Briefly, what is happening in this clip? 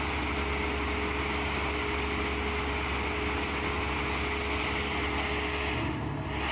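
Engine of an aquatic weed harvester boat running steadily.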